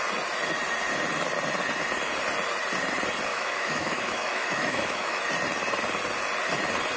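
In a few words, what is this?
hand mixer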